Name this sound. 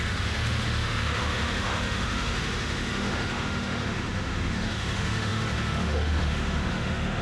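SUV engine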